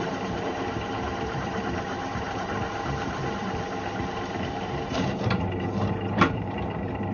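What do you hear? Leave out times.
Benchtop drill press motor running steadily while a bi-metal hole saw cuts XLR connector holes in a panel. The cutting noise comes and goes several times over the steady motor hum, with a few sharp clicks.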